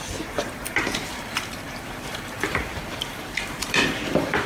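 Metal cutlery lightly clinking and tapping against china plates and bowls as food is served, a few scattered clicks.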